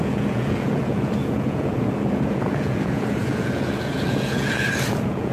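Steady noise of a room fan, with a remote-control car's electric drive whining as it drives across the floor; the thin whine rises near the end and breaks into short pitch glides.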